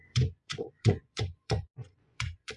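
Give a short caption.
Heavy stone pestle pounding green chillies and garlic in a stone mortar.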